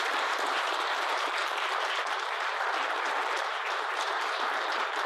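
Audience applauding: many people clapping in a dense, even wash of claps, louder than the talk around it.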